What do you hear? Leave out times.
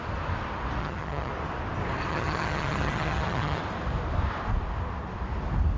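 Airbus A380-841 jet engines (four Rolls-Royce Trent 970 turbofans) running at low thrust as the airliner taxis slowly on the runway.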